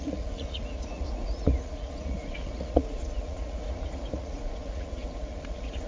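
Outdoor bush ambience: scattered small bird chirps over a steady low rumble, with two short knocks about one and a half and three seconds in.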